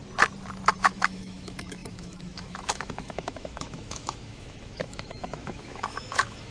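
Irregular sharp clinks and knocks of a short-handled digging tool striking stony soil and rocks.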